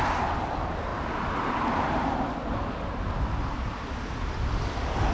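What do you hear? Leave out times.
Wind buffeting the microphone outdoors, a constant low rumble.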